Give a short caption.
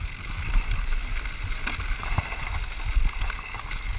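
A 2012 Scott Scale RC 29 carbon hardtail mountain bike running fast downhill over a dirt and stone trail: steady tyre and rolling rumble with many sharp knocks and rattles as it hits roots and rocks.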